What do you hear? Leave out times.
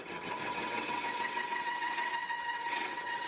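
Irregular knocks and clunks as the wood blank is handled on a bowl coring machine.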